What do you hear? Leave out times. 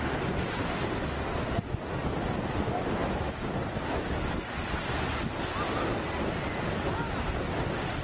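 Choppy, wind-driven waves breaking on a sandy shore, with gusty wind buffeting the microphone.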